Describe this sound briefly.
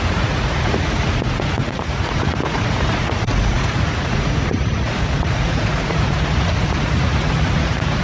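Rain falling in woodland: a steady hiss with irregular sharp taps of drops landing on leaves.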